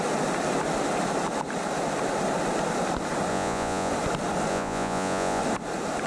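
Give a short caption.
Rushing water of river rapids: a steady, loud rush.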